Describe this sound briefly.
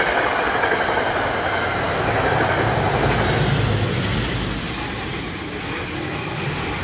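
A Metro-North train of Shoreliner III coaches with a P32AC-DM Genesis locomotive approaches the station.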